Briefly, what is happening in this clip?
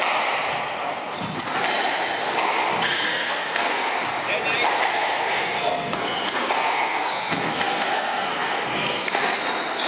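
Squash rally: the ball repeatedly struck by rackets and smacking off the court walls, with court shoes squeaking on the wooden floor, over a steady murmur of voices in the hall.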